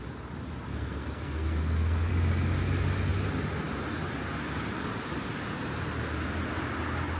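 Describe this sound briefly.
Road traffic passing.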